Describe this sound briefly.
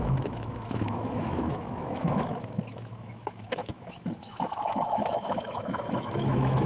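Close-up eating noises: fingers working rice and fried chicken on plates, with scattered clicks and rustles.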